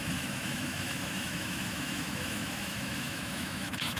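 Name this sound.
ambient noise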